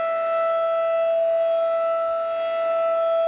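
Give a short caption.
Federal Signal 2001-SRN single-tone rotating warning siren sounding the steady alert signal for a test.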